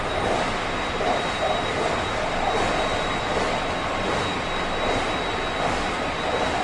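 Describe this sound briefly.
Running noise inside a JR 223 series 5000-subseries electric multiple unit, which has Mitsubishi IGBT inverter control, travelling at speed: a steady rumble of wheels on rail with a thin, steady high tone above it.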